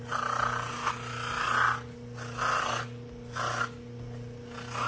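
Electric bench buffer motor running with a steady hum while the edges of a Kydex holster are pressed against its spinning cotton buffing wheel. There are about five short passes, each a rubbing hiss, as the plastic edges are smoothed and rounded over.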